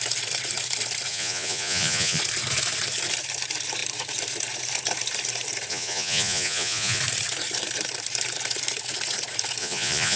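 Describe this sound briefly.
Water streaming from the dispenser of a top-loading washing machine into the drum as it fills, splashing onto sudsy water.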